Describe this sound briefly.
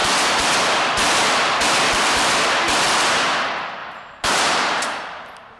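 Pump-action shotgun fired in a rapid string of shots.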